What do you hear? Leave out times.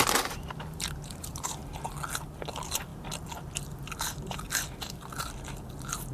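Close-miked chewing of a burger and fries: wet mouth clicks and soft crunches.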